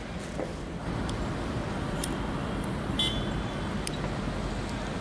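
Steady city traffic noise, a low rumble that gets louder about a second in, with a few faint short high tones near the middle and end.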